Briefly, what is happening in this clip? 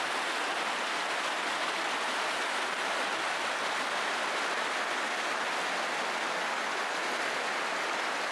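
Köprüçay River rushing through white-water rapids.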